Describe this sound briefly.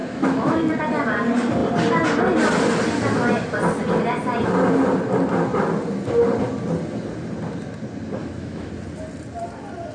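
Electric commuter train running on the rails, with wheel rumble and clatter and a changing motor whine.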